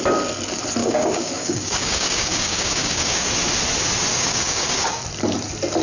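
Onions and green chillies sizzling in hot oil in a steel pot, with a ladle scraping the pot in a few strokes. About one and a half seconds in, a loud, steady hiss of steam from a pressure cooker's whistle starts. It stops about three seconds later and starts again near the end.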